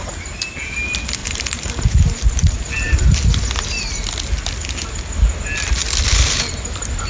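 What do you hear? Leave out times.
Small birds chirping in short, scattered calls over soft handling noise: a plastic bag rustling and low knocks as cooked fish and sticky rice are pulled apart by hand.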